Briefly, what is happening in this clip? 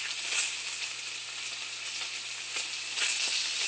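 Food sizzling in a frying pan: a steady hiss with scattered crackles and pops.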